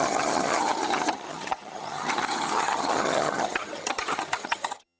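Skateboard wheels rolling on concrete, with sharp clacks of the board hitting the ground and a quick run of clacks about four seconds in. The sound cuts off abruptly near the end.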